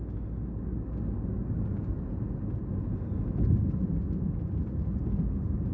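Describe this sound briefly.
Road noise inside a car's cabin at highway speed: a steady low rumble of tyres and engine.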